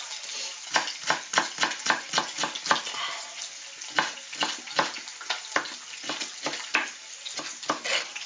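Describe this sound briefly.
Knife chopping grated beetroot on a wooden cutting board in runs of quick strokes with short pauses, over pork fat sizzling and spitting in a frying pan.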